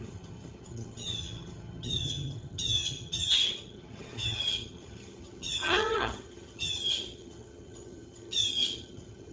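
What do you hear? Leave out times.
A bird calling.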